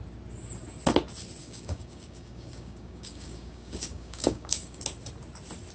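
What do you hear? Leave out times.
Hand in a thin plastic glove tossing and kneading fresh winged spindle-tree leaves through thick red-pepper paste in a plastic bowl: wet rustling and crinkling of leaves and glove. A few separate taps come first.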